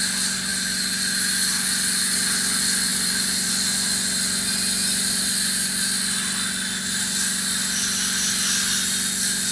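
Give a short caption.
Dental suction hissing with a high squeal over a steady low hum.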